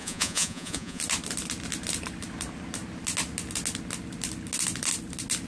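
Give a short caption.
Wood fire crackling and popping in a metal fire basket.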